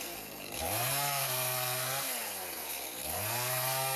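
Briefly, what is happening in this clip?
STIHL MS 180 two-stroke chainsaw cutting thin logs into firewood rounds, revving up for each cut and dropping back to idle between them.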